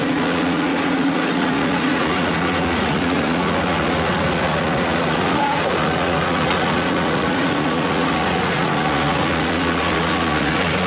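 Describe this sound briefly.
Amphibious backhoe's diesel engine running steadily under load while the hydraulic arm digs, with a steady hum through it that drops out briefly now and then.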